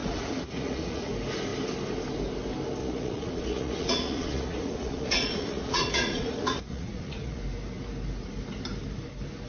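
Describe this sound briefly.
Meat frying in a pan while a spatula stirs and scrapes it, with a few sharp clicks of the utensil on the pan.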